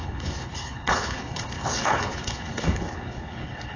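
Pages of a hardcover picture book being turned by hand: a few faint paper rustles and light taps, about one, two and three seconds in.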